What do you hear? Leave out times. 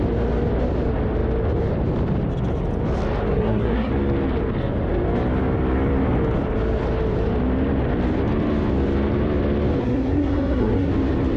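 Off-road race vehicle's engine heard on board at racing speed, its revs rising and falling again and again, over a steady low rumble.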